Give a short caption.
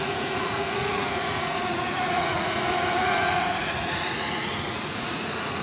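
Parrot Bebop quadcopter drone's rotors whining in flight, a steady multi-toned buzz whose pitch bends as the drone moves.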